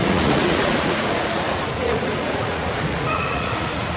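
A child jumping into a swimming pool: a splash right at the start as she hits the water, followed by steady churning water noise.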